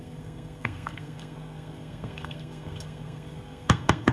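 A wooden spoon in a stainless-steel soup pot knocks against it three times in quick succession near the end, over a steady low hum. Before that, a few faint soft sounds as pieces of dough are dropped into the soup.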